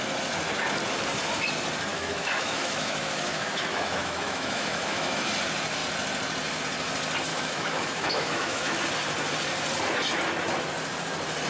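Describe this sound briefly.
Hydraulic excavator's diesel engine running under load while its demolition crusher jaws grab and break concrete, with irregular knocks and the clatter of concrete chunks and rubble.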